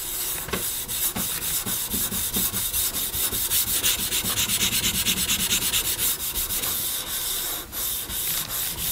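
Sanding pad rubbed back and forth over a steel knife blade in faint, rapid strokes, working gun blue off the blade face around an etched maker's mark.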